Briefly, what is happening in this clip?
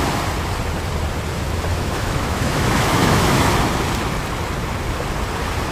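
Ocean surf.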